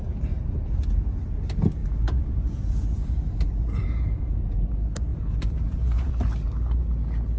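Low, steady rumble of a vehicle's engine and tyres heard from inside the cabin as it drives slowly through a parking lot, with a few light clicks and rattles.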